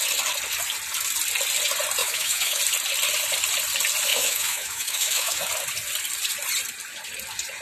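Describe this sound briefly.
Ginataang tilapya simmering in a pot: the coconut milk bubbling with a steady hiss and small pops.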